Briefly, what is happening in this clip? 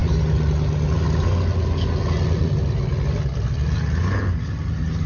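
Diesel engine of a Ford F-350 mud truck revving hard and held at high revs in several long pulls while stuck in deep mud.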